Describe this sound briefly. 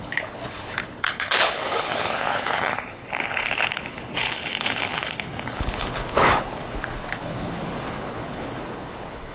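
Ethanol being handled and poured into a small brass alcohol burner.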